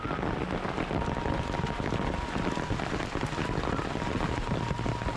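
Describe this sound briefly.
Heavy rain falling steadily, a dense patter of countless drops.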